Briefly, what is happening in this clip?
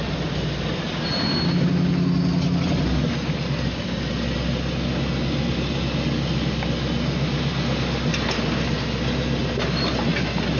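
Off-road recovery rig crawling slowly over sandstone ledges, picked up by a camera under the vehicle: a low, steady engine drone with scattered knocks and creaks from the suspension and tires working over rock.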